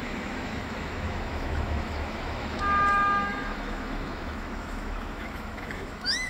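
A newborn kitten gives one short, high mew near the end, pausing from syringe-feeding on milk. Partway through, a steady held tone lasts about a second.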